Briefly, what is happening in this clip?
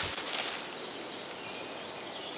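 Footsteps crunching through dry forest litter.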